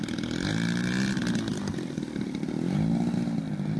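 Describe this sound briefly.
Engine of a large-scale Hangar 9 Extra 300 RC aerobatic plane running steadily at high throttle on the ground.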